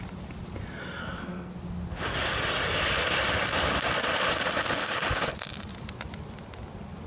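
A tinder nest holding a char-cloth ember being blown into flame: one long hissing breath of about three seconds, full of sharp crackles, that cuts off suddenly, followed by faint crackling.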